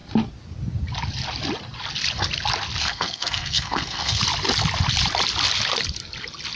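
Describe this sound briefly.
Shallow muddy water splashing and sloshing as a person wades through it and plunges a woven bamboo plunge-basket fish trap into the water. There are a few sharp knocks.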